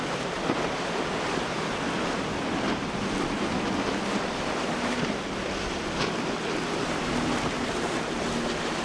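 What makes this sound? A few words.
surf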